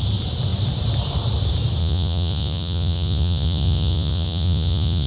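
Evening insect chorus, a steady high even hiss of many calling insects, over a low steady rumble.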